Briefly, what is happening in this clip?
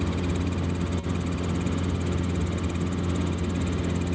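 Steady, loud drone of a helicopter's rotor and engine, heard from inside the cabin in flight.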